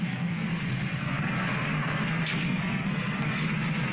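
A Mini car's small four-cylinder engine running steadily as the car pulls up, with a low hum under an even hiss.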